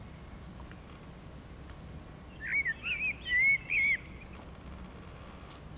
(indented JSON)
{
  "title": "Dartington, Devon, UK - soundcamp2015dartington blackbird on hall in rain",
  "date": "2015-05-02 18:32:00",
  "latitude": "50.45",
  "longitude": "-3.69",
  "altitude": "55",
  "timezone": "Europe/London"
}